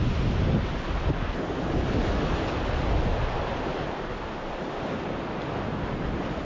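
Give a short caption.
Ocean waves breaking and washing over a rock ledge as foaming white water, with wind buffeting the microphone.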